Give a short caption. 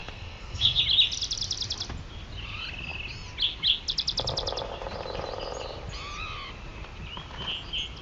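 Morning chorus of several songbirds: overlapping chirps, whistled phrases and rapid trills.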